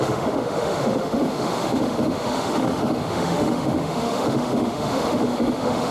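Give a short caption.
JR Freight container train passing, led by an EF210-300 electric locomotive: a steady loud rumble with the rhythmic clickety-clack of the container wagons' wheels over the rail joints.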